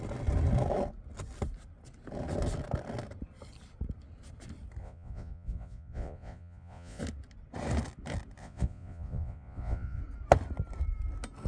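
Scraping and rustling of a white foam sheet and a metal bar laid across it as a straightedge, in a few short bursts, with a sharp click near the end.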